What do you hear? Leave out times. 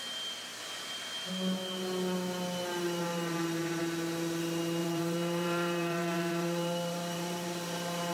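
Craftsman orbital sander running on a wooden boat rail with a vacuum hose attached to draw the dust through its pad. Its tone shifts and drops out briefly as it is pressed and moved.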